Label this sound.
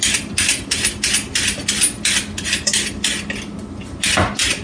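vegetable peeler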